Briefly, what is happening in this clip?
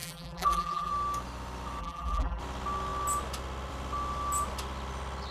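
Heavy truck engine running steadily.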